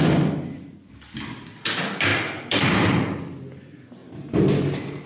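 Hinged wooden wardrobe doors being pushed shut one after another: about six thuds, each with a short ringing decay, the loudest about two and a half seconds in.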